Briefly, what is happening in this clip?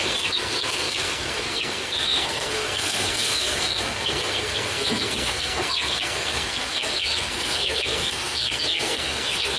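Chickens calling in the coop: many short, high chirps keep coming throughout, faint, with a few soft rustles and knocks from nesting fibre being handled.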